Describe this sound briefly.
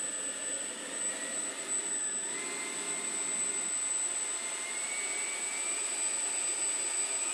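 Twin electric ducted fans of a Freewing F-15 RC jet, fitted with 3D-printed whistles, on their first startup.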